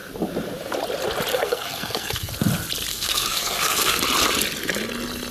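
Water trickling and pouring out of a long-handled scoop as it is lifted and drained, loudest from about three to four and a half seconds in.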